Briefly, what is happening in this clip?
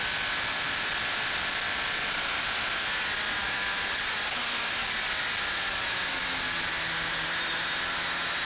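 Formula F single-seater race car engine running at high revs, heard from onboard, with heavy wind rush over the microphone. The engine note stays fairly steady, with slight dips and rises.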